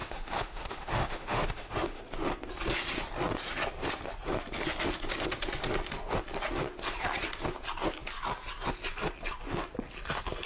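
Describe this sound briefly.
Refrozen shaved ice being bitten and chewed close to a clip-on microphone: a dense, continuous run of crisp crunches.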